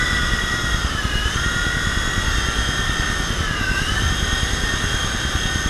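WL911 micro RC helicopter's small electric motors whining faintly and steadily at a high pitch, dipping briefly in pitch twice.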